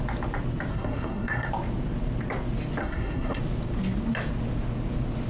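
Light, scattered clicks and taps of a small measuring cup against a mixing bowl as the flour and spice mix is scooped out, about a dozen irregular ticks over a low steady hum.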